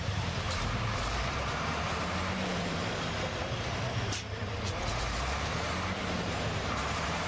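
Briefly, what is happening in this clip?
A three-axle off-road truck's engine labouring through deep mud.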